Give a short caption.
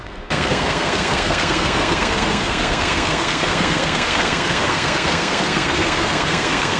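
Small mountain stream running over mossy rocks.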